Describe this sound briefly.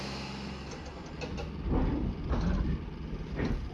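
Sliding doors of a Tobu 10030 series train closing: a short falling two-note tone.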